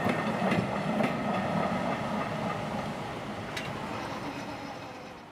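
Vintage wooden passenger coaches of a steam-hauled train rolling away over the track, wheels clacking now and then over rail joints. The sound fades steadily as the train recedes and dies away to silence at the end.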